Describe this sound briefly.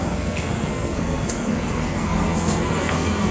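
Street traffic.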